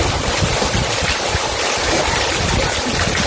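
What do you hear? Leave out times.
Torrential rain: a steady hiss of a heavy downpour hitting the ground, plants and puddles, with water pouring off a roof edge. A few brief low thumps stand out above it.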